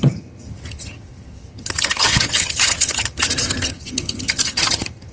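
Plastic wrapper of a baseball card pack being torn open and crinkled, a dense crackling that starts about two seconds in after a near-quiet start with a single tap.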